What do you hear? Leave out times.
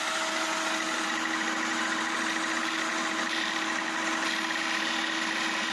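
Electric polisher running as a homemade disc sander, its motor spinning the sanding disc with a steady whine over a hiss.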